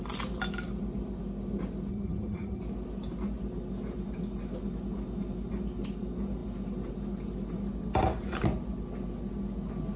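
A crisp crunch as a tortilla chip is bitten about half a second in. About eight seconds in come two sharp knocks, the first much the louder, as a ceramic plate is set down on the counter.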